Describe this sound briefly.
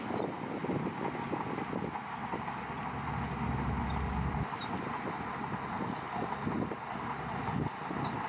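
Shantui DH17C2 crawler bulldozer at work.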